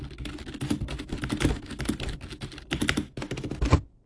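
Fast, busy typing on a computer keyboard: a dense run of key clicks that grows louder and more hectic about three seconds in and ends on one hard strike before stopping suddenly.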